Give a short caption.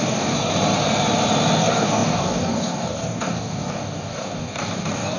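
Farm tractor's diesel engine working, its revs rising and falling again and again.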